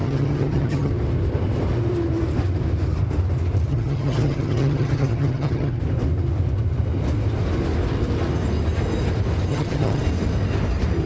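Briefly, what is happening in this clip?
Container wagons of a freight train rolling past close by.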